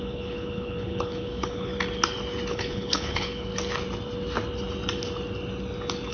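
Soft eating sounds: a chapati torn apart by hand, with small clicks from chewing scattered through, over a faint steady hum.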